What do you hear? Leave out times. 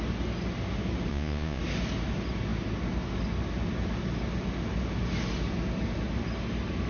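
Steady low background rumble, with a few faint brief noises.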